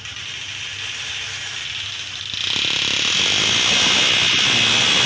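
Handheld electric drill boring into a ceramic-tiled wall, a steady high whirring grind that steps up louder and harsher about two and a half seconds in.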